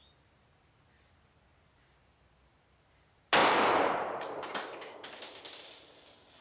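A single pistol shot from a Colt 1911 Government with a 5-inch barrel, firing a .45 ACP +P Hornady 200-grain XTP hollow point, about three seconds in. It rings out and dies away over the next two seconds. A few sharp clicks follow near the end.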